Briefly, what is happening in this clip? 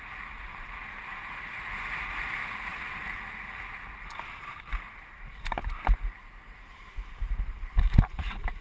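Steady rush of air over a paraglider's onboard camera microphone during the descent, swelling and easing slowly, with a few small clicks.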